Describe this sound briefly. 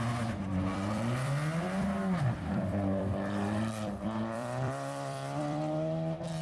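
Suzuki Swift rally car driven hard on a stage: the engine revs up, drops on each gear change and under braking, and climbs again, over several passes.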